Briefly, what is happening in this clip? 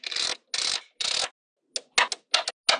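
Small magnetic balls clicking and snapping together as sheets of balls are pressed and adjusted by hand: sharp clicks, sometimes in quick runs, with a softer clatter of balls shifting against each other for stretches in between.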